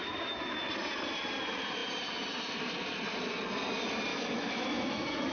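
Kawasaki C-1 transport's twin Pratt & Whitney JT8D turbofan engines passing low and close: a steady jet roar with a high whine that slowly falls in pitch as the aircraft moves away.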